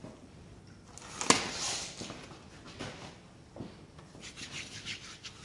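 Handling noises of hands working in an engine bay: faint rubbing and rustling, with one sharp click about one and a half seconds in and a few small clicks and rustles near the end.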